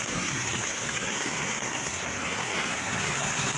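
Steady rain pattering on an open umbrella held overhead.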